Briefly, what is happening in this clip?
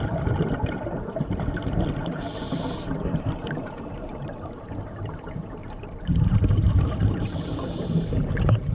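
Water sounds with a low rumble that swells and fades, and scattered clicks and knocks.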